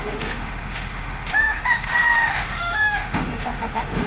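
A rooster crowing once, a single drawn-out call of about a second and a half that starts about one and a half seconds in.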